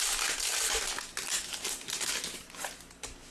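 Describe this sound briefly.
Foil wrappers of Panini Donruss Optic baseball card packs crinkling as they are handled and torn open by hand, in irregular bursts of rustling with a few louder bursts.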